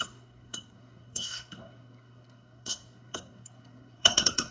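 Metal fork scraping and clinking against a stainless steel saucepan while fluffing cooked rice, in short strokes about once a second. A quick run of louder clinks comes near the end.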